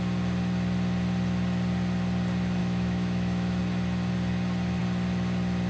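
A steady low electrical hum with a buzzy edge over a faint even hiss, with no change throughout.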